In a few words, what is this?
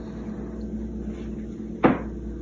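break-action shotgun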